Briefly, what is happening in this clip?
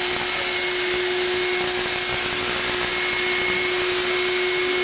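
Electric power-tool motor running steadily with a constant whine over a loud hiss.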